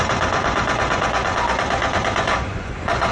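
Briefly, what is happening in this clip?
Construction machinery hammering in a rapid, even train of blows over a low engine rumble.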